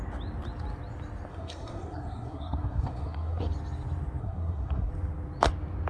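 Outdoor ambience with small birds chirping in many short, quick calls over a steady low rumble, and one sharp click a little before the end.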